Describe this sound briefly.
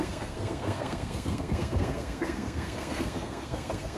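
Rough scraping rumble of a sled dragged over packed snow by a tow lift.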